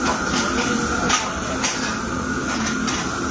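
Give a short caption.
Busy commercial kitchen: the steady noise of the range burners and extraction hood over the cooking line, with a few short clinks and clatters of metal cookware and utensils.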